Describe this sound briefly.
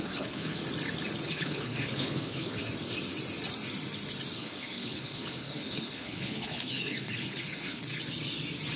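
Steady outdoor background with birds and insects chirping faintly, broken by a few small, spaced clicks of scissors snipping through fresh red chili peppers.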